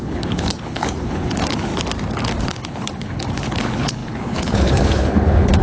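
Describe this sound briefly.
Plastic mailer bag crinkling and rustling as it is handled.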